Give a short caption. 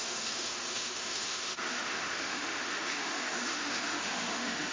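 Bathtub faucet running full, pouring a steady stream into a partly filled tub of water.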